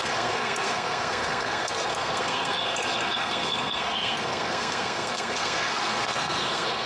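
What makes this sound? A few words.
outdoor ambience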